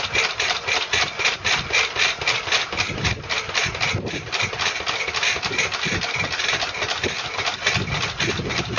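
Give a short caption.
1929 Lister A single-cylinder stationary engine running steadily on TVO, with a fast, even exhaust beat as it powers a belt-driven sawing rig.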